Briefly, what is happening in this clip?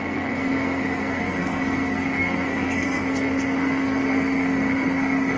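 Steady mechanical hum of an oil tanker's onboard machinery, heard on deck: a constant low drone with a fainter high whine above it.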